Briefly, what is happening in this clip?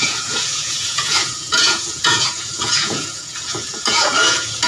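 Slotted metal spatula scraping and knocking against a wok at irregular moments as beef pieces are stirred through chili spice paste. A steady sizzle of the frying paste runs underneath.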